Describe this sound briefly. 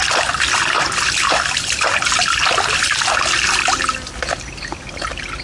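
Stream water splashing and sloshing as hands rinse prawns in a woven bamboo basket dipped in the water.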